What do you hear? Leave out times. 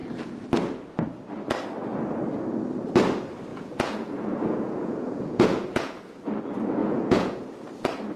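Aerial fireworks.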